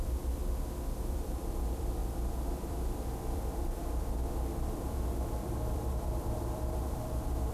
abyss ambience1
Unknown Sound I Made In My Bathroom First Sound I Record Is My Bedroom Roomtone I Use My Kid’s Laptop And I Recorded And Second Sound Is The Dark Ambience I Used My Objects In My Kitchen, Basement And My Attic I Use My Kid’s Laptop Again And I Record 37 Samples And 22 Generates I Really Too Busy To Edit All This Samples And Generates I Exported This Audio And I Uploaded In My Mom’s Cellphone And I’m Done Exporting Too Much Samples
Abyss, Ambience, Ambient, Atmosphere, Bathroom, Bedroom, Dark, Darkness, Drone, Effect, Effects, Home, Horror, Room, Roomtone, Scary, Sound, Tone